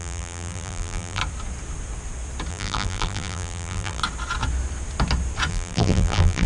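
Light clicks and taps of a screwdriver and fingers working on a monitor's metal chassis and power board. The clicks come more often and louder near the end, with heavier knocks of handling.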